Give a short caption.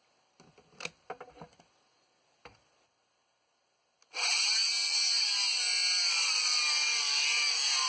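Power saw cutting framing lumber.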